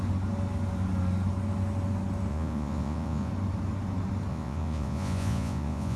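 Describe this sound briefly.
Komatsu hydraulic excavator's diesel engine running steadily, with a steady whine over the low hum.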